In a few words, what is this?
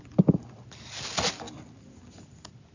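handling noise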